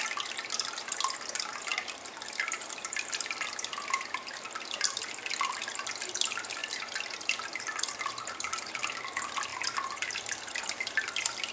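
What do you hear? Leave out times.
A thin stream of water falling into a shallow ceramic basin of standing water: a steady trickling splash made of many small, quick plinks.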